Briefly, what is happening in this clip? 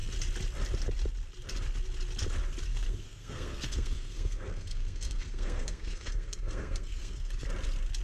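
Single-speed mountain bike ridden along a dirt singletrack trail: wind rumbling on the microphone, with a steady run of clicks and knocks from the bike rattling over bumps and roots.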